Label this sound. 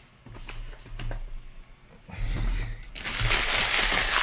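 wrapper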